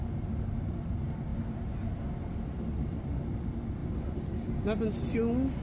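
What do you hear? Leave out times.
Cabin noise of a Class 156 Sprinter diesel multiple unit on the move: a steady low rumble from the underfloor diesel engine and wheels on rail, with a constant hum.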